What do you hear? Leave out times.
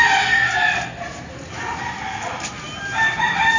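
Two long, pitched animal calls.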